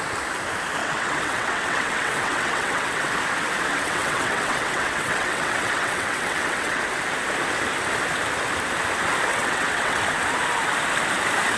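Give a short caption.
River water rushing steadily: an even, unbroken sound of flowing water.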